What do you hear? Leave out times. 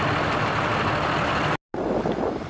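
Heavy truck's engine running steadily under load as it struggles in deep mud.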